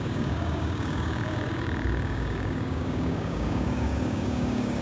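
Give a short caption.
Steady engine and road noise from a vehicle driving along a town street.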